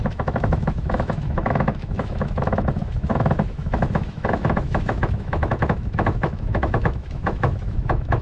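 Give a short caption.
A sailing yacht's winch being cranked by hand.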